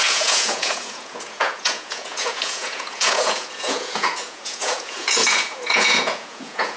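Small plastic toy being handled: scattered short clicks, knocks and rustles, the loudest two about five and five and a half seconds in.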